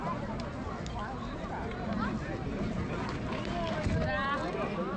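Spectators talking and calling out at a youth baseball game, with one sharp pop about three-quarters of the way through as the pitched ball smacks into the catcher's mitt, followed at once by a shout.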